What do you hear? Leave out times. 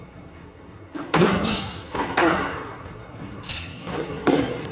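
Squash rally: the ball smacked by racquets and hitting the court walls.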